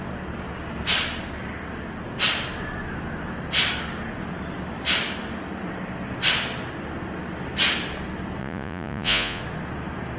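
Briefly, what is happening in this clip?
Kapalbhati breathing.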